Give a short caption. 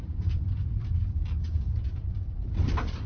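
Low rumble of a car driving, heard from inside the cabin.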